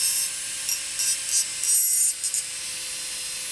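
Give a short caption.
Rotary glass-engraving tool with a fine burr cutting lines into a drinking glass.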